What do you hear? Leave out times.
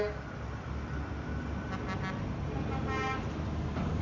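Heavy trucks driving past one after another with a steady low diesel rumble, their horns sounding a series of blasts.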